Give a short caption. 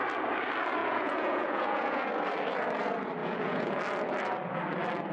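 Jet noise from an F-16 fighter in flight, a steady rushing sound that slowly fades as the jet moves away.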